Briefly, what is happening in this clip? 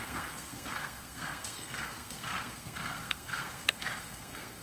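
Hoofbeats of a Quarter Horse mare being ridden on the dirt footing of an indoor arena, falling in a steady, rhythmic clip-clop.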